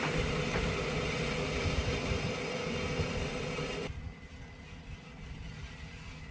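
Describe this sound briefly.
Ride-on scale locomotive pushing a wedge snow plow through ice-crusted snow, making a loud, steady grinding and crunching noise with the locomotive running underneath.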